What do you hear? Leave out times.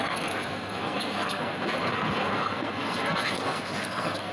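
Two Bichon Frise dogs play-fighting on a vinyl bean bag chair: scuffling and rustling on the cover, with growls.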